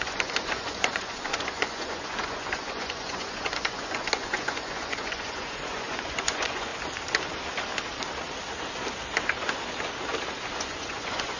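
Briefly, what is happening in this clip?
Steady rain: an even hiss with scattered sharp drop ticks.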